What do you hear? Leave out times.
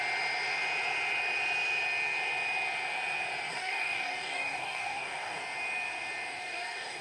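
McDonnell Douglas MD-83's rear-mounted Pratt & Whitney JT8D-219 turbofans whining at taxi power as the jet rolls past, a steady high whine over a rushing noise that slowly fades.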